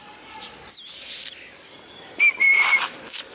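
Small puppies squeaking and whimpering at close range: five or six short, very high-pitched squeals that slide down in pitch, one of them longer, with a brief steady whistle-like note about two and a half seconds in.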